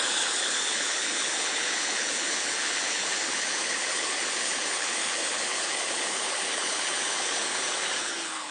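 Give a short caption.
Corded electric power saw cutting a wooden board.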